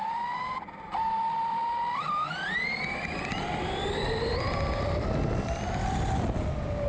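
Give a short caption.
Arrma Outcast V2 RC stunt truck on a 4S LiPo, its brushless motor whining as it drives on sand, heard from a camera mounted on the truck. Two short throttle blips come first.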